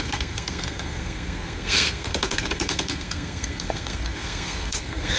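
Typing on a computer keyboard: quick runs of light key clicks, with one sharper click near the end and two short soft hisses between them.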